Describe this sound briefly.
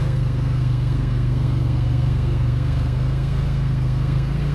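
Off-road vehicle engine running steadily under way.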